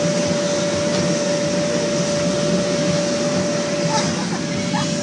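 Electric blower fan of an inflatable bounce house running steadily: a constant whirring rush with one steady hum held throughout.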